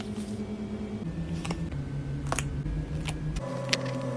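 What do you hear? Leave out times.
Small paper stickers being peeled off a sticker sheet by fingertip and tweezers: faint crackles and sharp ticks of the stickers lifting from the backing.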